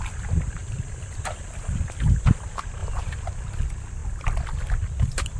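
Wind buffeting a phone's microphone as an uneven low rumble, with a few faint scattered clicks and a steady faint high hiss.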